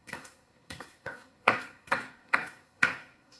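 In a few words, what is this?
kitchen utensil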